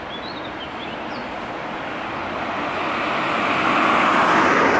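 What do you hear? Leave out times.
A vehicle passing by.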